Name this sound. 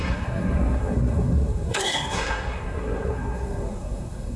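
gunshot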